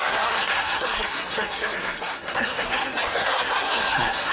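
Comedy-club audience laughing, loudest at the start and easing off.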